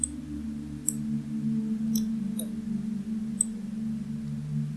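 Computer mouse clicking about five times at irregular intervals, short sharp clicks, over a steady low hum.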